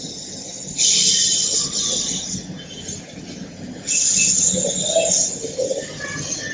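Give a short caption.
Hot-air gun blowing with a steady hiss, melting an orange plastic insulating stick into the seam of a plastic circuit-board cover.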